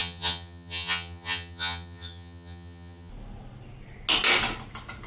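A steel spoon clinking and scraping against a stone mortar, about six quick clicks in the first two seconds. A heavier knock of the stone pestle comes about four seconds in.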